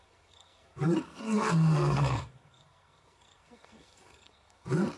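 Male lion roaring at close range: one full roar about a second in, deep and falling in pitch, lasting about a second and a half, with the next roar of the bout starting near the end. It is a territorial call announcing the males' hold on the area.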